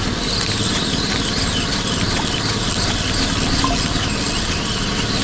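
Boat's outboard motor running steadily at trolling speed, a low even hum.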